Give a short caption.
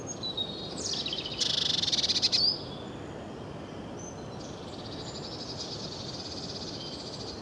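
Songbirds singing: a varied run of high chirping phrases, quick trills and short gliding notes, broken by brief pauses, over a faint steady hiss.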